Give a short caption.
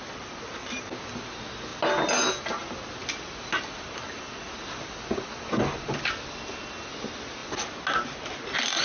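Metal tools and engine parts clinking, tapping and knocking as a small air-cooled single-cylinder engine is taken apart by hand.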